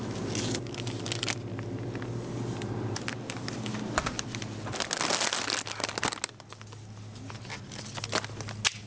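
Steady low hum of shop background noise, with scattered clicks and crackling and a burst of rushing noise about four and a half seconds in.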